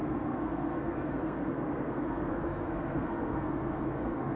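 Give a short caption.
Steady in-flight cabin noise of a Boeing 737-800 heard from a window seat: the drone of its CFM56 turbofan engines mixed with the rush of air over the fuselage, an even hum that holds without change.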